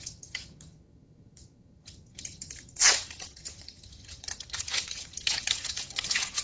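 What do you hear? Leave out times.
Foil wrapper of a Pokémon booster pack being torn open and crinkled by hand.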